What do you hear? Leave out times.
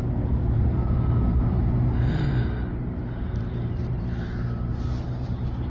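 Steady low machine hum in the background.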